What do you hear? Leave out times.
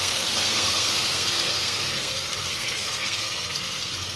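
Green beans sizzling as they are stir-fried in a metal kadai, with a metal spatula scraping and knocking against the pan.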